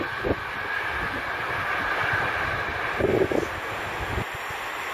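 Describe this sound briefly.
An electric-hauled freight train of empty flat wagons passing at speed: a steady rolling rumble with the wheels clattering rhythmically over the rail joints.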